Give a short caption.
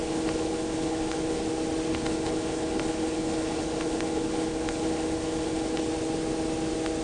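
Helicopter in flight heard inside the cabin: a steady hiss with a constant whine of several tones.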